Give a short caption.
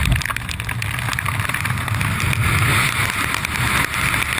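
Rushing wind buffeting a GoPro action camera's microphone in the airflow of a skydive, a steady noisy rush full of small crackles.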